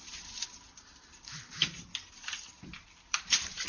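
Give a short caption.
Irregular footsteps and scuffing with clothing and handling rustle as someone steps in through a doorway and onto a wooden staircase.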